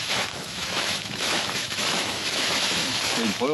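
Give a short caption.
Footsteps wading through a thick layer of fallen autumn leaves, a continuous rustling and crunching with each step.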